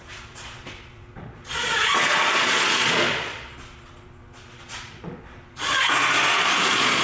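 Cordless impact driver driving 1.5-inch wood screws through the plywood bottom shelf into the 2x4 frame: two runs of about a second and a half each, with a few small knocks between.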